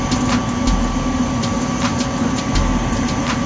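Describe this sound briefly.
Gas furnace running with a steady motor hum, over which come scattered small metallic clicks of an Allen key working the pressure-port screw on the gas valve.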